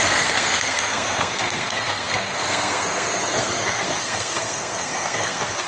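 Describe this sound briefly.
OO gauge model locomotives running on the layout track, a steady mechanical running noise from motors and wheels on rail.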